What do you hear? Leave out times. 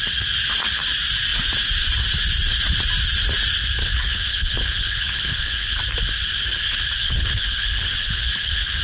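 Steady drone of insects, a high buzz in several bands, with soft footsteps.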